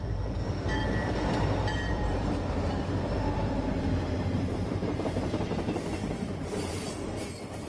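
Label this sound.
freight train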